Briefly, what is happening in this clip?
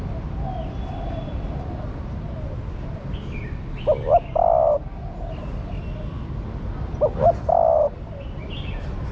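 Female spotted dove cooing.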